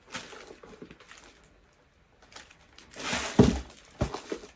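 Handling noise from a pair of white lace-up boots being lifted and moved about: scattered light knocks and rustling, with the loudest burst of rustling a little past halfway.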